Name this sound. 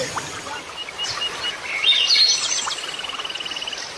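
birds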